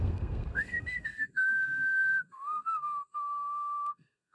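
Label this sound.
whistling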